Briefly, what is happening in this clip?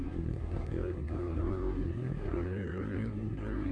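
Kawasaki KLX300 single-cylinder four-stroke dirt bike engine running under way.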